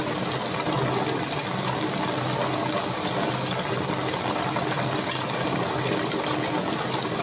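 Steady bubbling of air from an air stone rising through the water of a plexiglass bubble-wall fountain, with the steady buzz of the small air pump that drives it.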